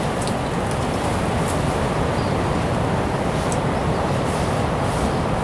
小長城, Lüdao Township - the wind and the waves
Forest, the wind, Sound of the waves
Zoom H2n MS +XY
Lyudao Township, Taitung County, Taiwan, 30 October 2014, 16:19